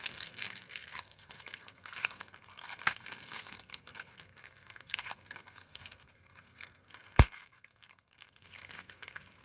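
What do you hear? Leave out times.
Clear plastic shrink-wrap crinkling and tearing as it is peeled off a DVD case, in uneven bursts of crackle, with three sharp clicks along the way.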